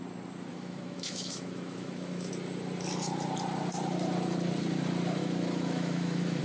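Dry leaves crackling in short bursts as a baby macaque clambers and walks over leaf litter, with one sharp click about three and a half seconds in. A low steady hum underneath grows louder from about a third of the way through.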